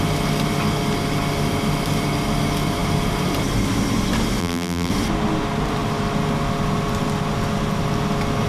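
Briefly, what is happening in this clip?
Steady hum of kitchen machinery, with a few brief knocks from handling utensils.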